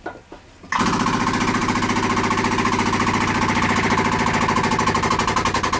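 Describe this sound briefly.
A few light knocks and taps.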